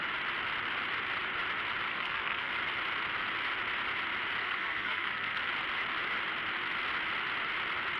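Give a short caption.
Steady, loud roar of a dirt-track race car at speed, heard from a camera mounted on the car: engine noise and rushing air blended into one even roar, with no clear rise and fall of revs.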